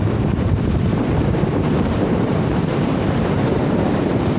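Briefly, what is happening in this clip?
Wind buffeting the microphone aboard a passenger catamaran running at speed on the open sea, over a steady, dense noise of the boat and the water.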